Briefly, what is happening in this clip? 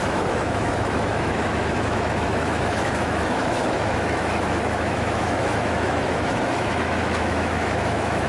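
Yamaha Serow 250's air-cooled single-cylinder four-stroke engine running as the motorcycle is ridden on a dirt road, under a steady rush of wind and road noise.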